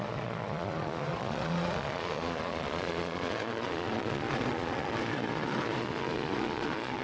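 Several race-car engines run hard together as the field laps the track on the final lap. The overlapping engine notes rise and fall against each other, swelling as the pack comes by in the middle and easing near the end.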